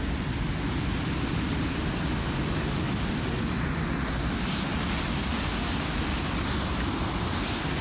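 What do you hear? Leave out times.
Wind buffeting the phone's microphone in a steady low rumble, mixed with the even rush of water pouring over a waterfall.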